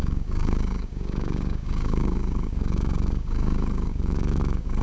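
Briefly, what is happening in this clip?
Domestic cat purring close up, a continuous deep rumble that swells and eases with each breath in and out.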